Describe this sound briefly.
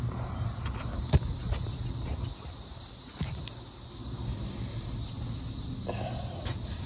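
Steady high-pitched hiss with light clicks and taps from a metal engine-oil dipstick being worked back into its tube.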